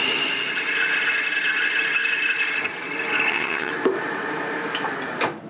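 Drill bit cutting a 7/16-inch through hole in a metal bar on a milling machine: a steady grinding with a high whine over it. The cutting stops about four seconds in as the drill breaks through and is withdrawn, and a few sharp clicks follow.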